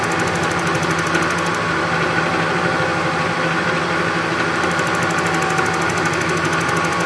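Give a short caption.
Bridgeport milling machine spindle running steadily with an edge finder chucked, a steady mechanical hum made of several tones.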